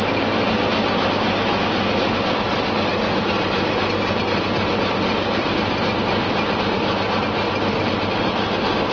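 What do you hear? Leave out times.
Rotary brush glass bottle washing machine running: brushes spin inside green glass bottles as the carousel turns, giving a steady whir over a constant low motor hum.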